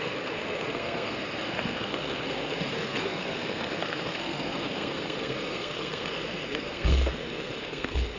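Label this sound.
stream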